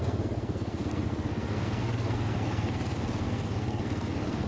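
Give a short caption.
Four-wheeler ATV engine running steadily with a constant low drone, heard from the seat of the moving ATV.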